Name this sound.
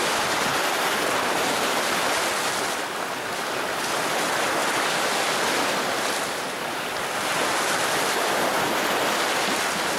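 ocean waves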